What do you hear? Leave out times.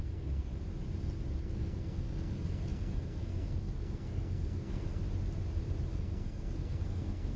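Inside a moving long-distance coach: a steady low engine and road rumble with a constant hum.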